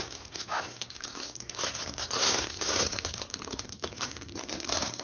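Clear plastic packaging bag crinkling and rustling as it is handled and cut open with scissors to free a fidget toy, loudest about halfway through.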